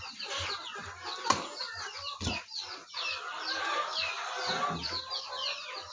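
A flock of chickens clucking and calling, many short high calls overlapping throughout, with one sharp knock a little under one and a half seconds in.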